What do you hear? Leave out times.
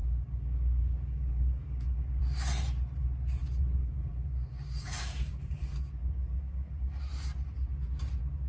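Pages of a heavy hardcover photobook being turned by a gloved hand.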